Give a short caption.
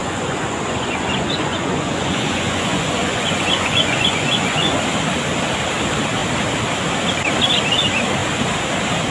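Steady rushing of a fast, swollen river.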